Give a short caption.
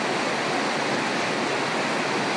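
Shallow river running fast over rocks and small riffles: a steady, even rush of water that does not change.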